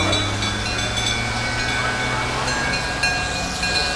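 Heavy vehicle engines running steadily: green Bedford fire engines driving past close by, with a Chieftain tank's engine running behind them.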